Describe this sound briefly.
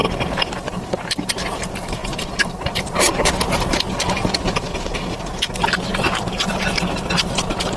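Close-miked chewing and eating sounds, with many short clicks and scrapes from wooden chopsticks against a glass bowl, over a steady low hum.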